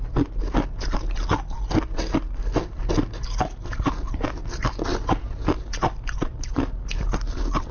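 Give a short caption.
Crushed ice being bitten and chewed close to a clip-on microphone: dense, rapid crunching.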